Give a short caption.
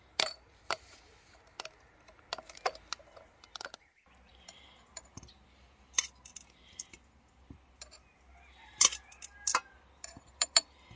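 Glass canning jars and a metal spoon clinking as chopped garlic and chanterelle mushrooms are packed into the jars. The clinks are many, sharp and irregular, a few of them ringing briefly.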